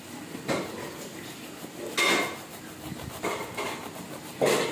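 Kitchen knife sawing through a loaf's crust and knocking against the cutting board: a few separate scraping knocks, the loudest about two seconds in with a brief ring, and another pair near the end.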